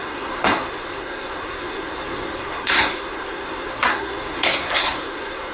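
Kitchenware clatter while spices are measured into a skillet: a sharp clack about half a second in, then several lighter knocks and taps a few seconds later, over a faint steady hum.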